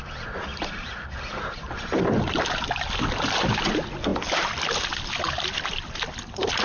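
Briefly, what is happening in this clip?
Hooked smallmouth bass splashing at the surface beside the boat and being scooped into a landing net.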